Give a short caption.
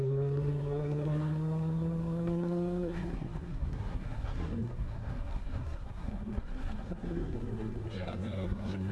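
Fiat Ritmo 130 TC Abarth's Lampredi twin-cam four-cylinder heard from inside the cabin.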